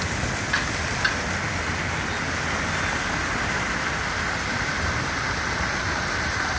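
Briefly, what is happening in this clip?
Large fountain's jets splashing into its stone basin: a steady rush of falling water.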